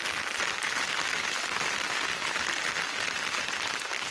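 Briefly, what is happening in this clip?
Steady hissing outdoor background noise with a fine, even crackle.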